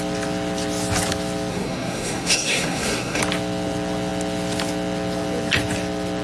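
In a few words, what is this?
room tone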